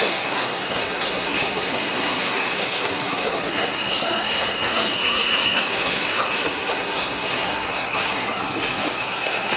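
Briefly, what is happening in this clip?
Alstom-built R160 subway train running into an elevated station: a steady rumble and clatter of wheels over the rail joints.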